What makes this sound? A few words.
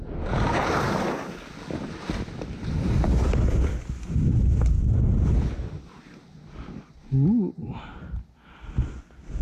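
skis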